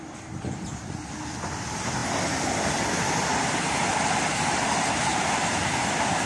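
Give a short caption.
London Underground Jubilee line 1996-stock train pulling into the platform and braking to a stop.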